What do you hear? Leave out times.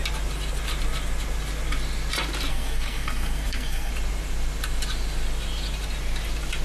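Small precision screwdriver driving machine screws back into a femtocell's plastic housing: irregular light clicks and ticks of tool, screws and casing.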